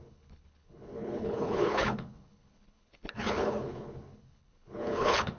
Sound effects > Objects / House appliances
Plastic sliding/scraping along a metal shelf, the hollow metal creates reverb